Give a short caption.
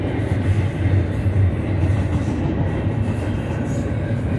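Double-stack intermodal train's container well cars rolling past at speed: a steady rumble and clatter of steel wheels on the rails, with a faint high wheel squeal from the curve.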